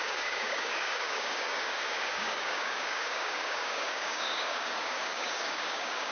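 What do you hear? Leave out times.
Shallow river flowing over a stony bed, a steady, even rush of water. Faint, scattered bird chirps sound above it.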